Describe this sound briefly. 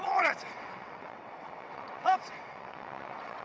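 Bicycle rolling fast along a dirt track, with steady wind and tyre noise throughout.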